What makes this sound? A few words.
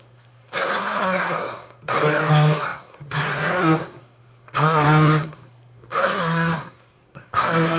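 blender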